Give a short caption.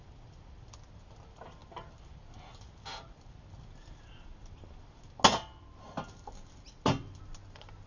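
Homemade steel-plate barbecue firebox door swung shut with a sharp metallic bang.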